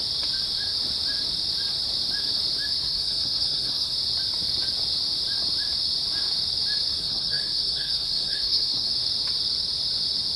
Insects called, Birds call, Cicadas cries, Dog barking
Zoom H2n MS+XY